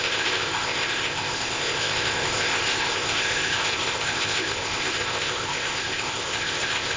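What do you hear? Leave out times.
Wood lathe turning cocobolo pen blanks while a hand-held turning tool cuts in a series of short and longer passes, each cut with a ringing tone.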